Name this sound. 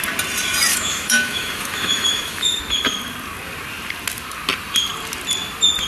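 spoon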